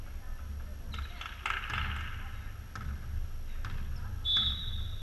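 Volleyball gym between rallies: scattered knocks and footsteps on the hard floor with faint voices echoing in the hall, then near the end one steady referee's whistle blast of about a second, the signal to serve.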